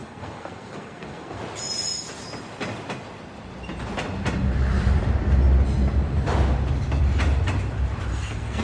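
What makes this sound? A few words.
train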